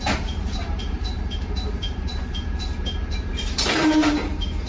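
KiHa 40 diesel railcar running, a steady low rumble heard from inside the car near the driver's cab. A light regular ticking comes about three times a second over it, and a short louder hiss comes about four seconds in.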